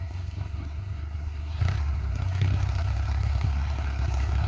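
Diesel engine of a Ghazi tractor running steadily under load as it pulls a plough through the field, a low drone that gets clearly louder about two seconds in, with a sharp click as it rises.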